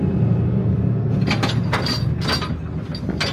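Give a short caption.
Lowrider hydraulic suspension being worked on a Cadillac coupe.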